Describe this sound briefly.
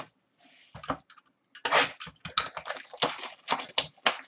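Trading-card pack wrappers crinkling and tearing and cards rustling as packs are handled and opened.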